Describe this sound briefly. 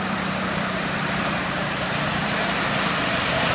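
Road traffic noise.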